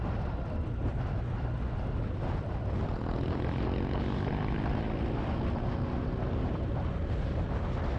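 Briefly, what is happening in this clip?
Motorcycle riding at speed, heard from a bike-mounted camera: a steady engine drone under heavy wind rush on the microphone.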